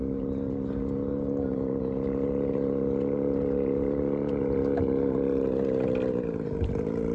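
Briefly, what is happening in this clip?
Small river boat's engine (the 'tuhasu68' named for the boat) running steadily at speed under way.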